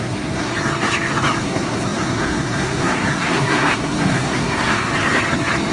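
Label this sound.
vacuum cleaner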